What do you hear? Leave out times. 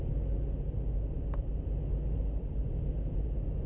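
Steady low rumble of a running vehicle.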